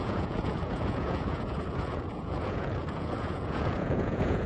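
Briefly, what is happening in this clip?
Steady wind rumble on the microphone from travelling along a road, with a vehicle's running noise underneath.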